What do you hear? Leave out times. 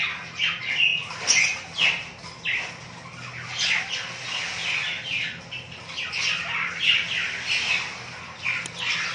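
Budgie chattering in a fast stream of short chirps and squawks, in bouts broken by brief lulls.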